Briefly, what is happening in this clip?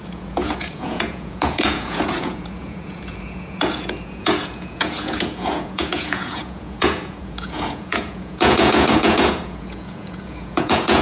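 Metal ladle stirring a thick millet-and-dal mixture in a stainless steel pressure cooker, clanking and scraping against the pot's sides at irregular moments.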